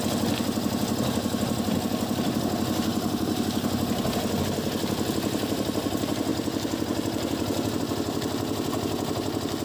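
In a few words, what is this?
concrete mixer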